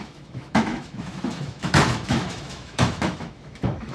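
Lever-operated lime cutter being pulled down to cut limes into wedges: a string of sharp clunks and knocks from the metal press and its lever.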